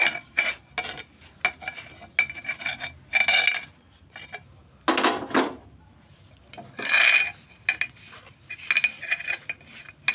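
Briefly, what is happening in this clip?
Metal gas-stove parts being handled and scrubbed.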